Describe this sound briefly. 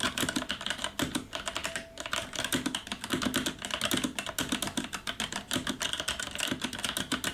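Typing on a Motospeed GK82 wireless mechanical keyboard with red linear switches: a dense, continuous clatter of keystrokes, with a couple of brief lulls.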